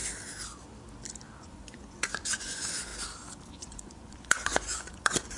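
Close-up eating sounds: a metal spoon scraping yogurt from a small plastic cup, then wet mouth sounds of eating it off the spoon, with sharp smacking clicks, the loudest several near the end.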